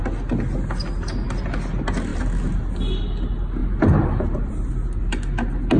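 Test leads being plugged into the terminals of analogue lab meters: small plastic and metal clicks and handling noise, with louder knocks about three and a half seconds in and twice near the end, over a steady low hum.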